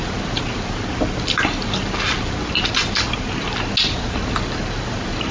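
Close-up wet mouth smacks and clicks of someone chewing sauce-coated king crab meat: a handful of short smacks scattered through the quiet, the loudest about four seconds in.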